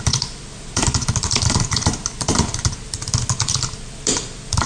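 Typing on a computer keyboard: quick runs of key clicks with short pauses, and one louder keystroke near the end.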